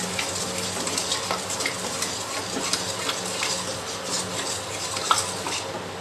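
Wooden spatula stirring and scraping sugar and water around a black kadai on the stove, with many small scrapes and taps over a light steady sizzle as the sugar heats into syrup.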